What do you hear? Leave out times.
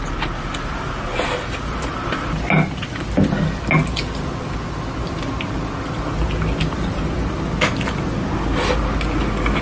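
Mealtime eating sounds: quiet chewing of braised tofu and rice.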